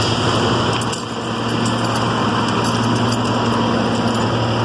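Slow road traffic with heavy diesel trucks running in a line, a steady engine hum over road noise, dipping briefly about a second in.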